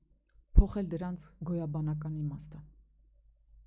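A woman speaking close to a studio microphone, opening with one sharp low knock about a second in, then a pause near the end.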